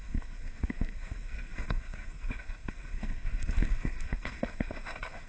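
Handling noise from a GoPro worn by a small dog as it trots about: irregular knocks and rubbing of the camera mount over a rumble, with the tapping of its steps. It starts abruptly, the loudest knock comes about four and a half seconds in, and it stops as the dog settles.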